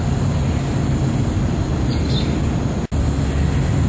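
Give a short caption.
Outdoor garden ambience: a steady low rumble under a continuous high-pitched insect drone.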